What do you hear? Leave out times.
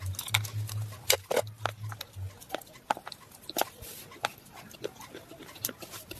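Close-up crunching and chewing of brittle white slate-pencil pieces, a string of sharp, irregular crunches and clicks.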